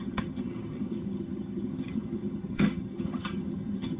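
Light handling of trading cards: a few faint clicks and one sharp tap nearly three seconds in, over a steady low hum of the room.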